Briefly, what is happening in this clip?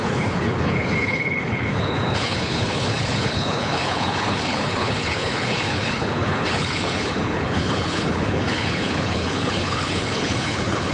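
Double-stack intermodal freight cars rolling steadily across a steel truss bridge, a continuous rumble of wheels on rail. Thin, high wheel squeals come and go over it.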